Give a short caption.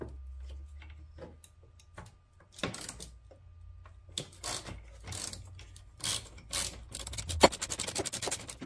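Ratchet wrench loosening and backing off a 13 mm nut on a car's positive jump-start post.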